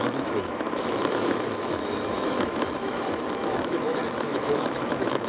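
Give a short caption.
Steady road and engine noise inside a car cruising on an expressway, with a faint voice underneath.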